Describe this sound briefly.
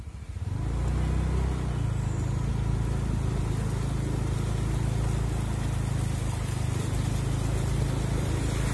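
Bus engine idling steadily, a low hum with a hiss over it.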